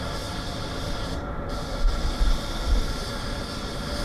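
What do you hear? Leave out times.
Compressed-air paint spray gun (suction-feed, cup below) hissing steadily as it sprays paint onto a car panel.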